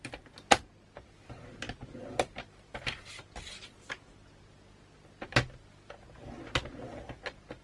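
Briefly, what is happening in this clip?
A paper trimmer handled while scoring cardstock: a series of sharp plastic clicks and knocks as the sheet is set against the rail and the blade carriage is moved, with short scraping slides of paper and carriage between them.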